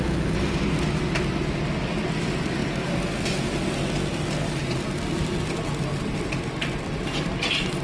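A steady low hum with faint sizzling from a hot street-stall griddle, with a few sharp clicks of metal tongs against the griddle, the loudest near the end.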